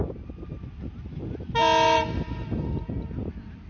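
One short blast, about half a second long, of a WDM-3D diesel locomotive's ALCO horn about two seconds in: a chord of several steady tones. Wind buffets the microphone throughout.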